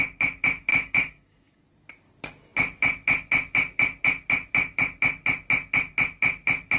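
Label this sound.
chasing hammer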